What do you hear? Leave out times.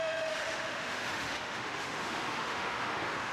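Ice hockey play: a steady wash of skates scraping the ice and arena noise.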